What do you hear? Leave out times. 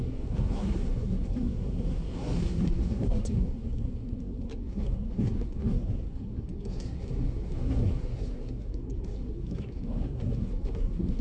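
Daihatsu Terios on the move, heard from inside the cabin: a steady low rumble of engine and tyres on the road, swelling louder several times.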